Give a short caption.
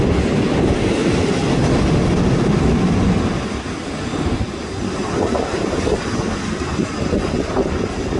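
Diesel passenger train running into a station past the platform: a steady rumble of wheels on rail with clickety-clack.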